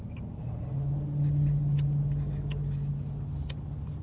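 A man's long, low hummed "mmm" of enjoyment while eating shaved ice, starting about a second in and held steady, with a few faint clicks.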